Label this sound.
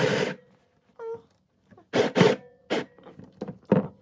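sewing machine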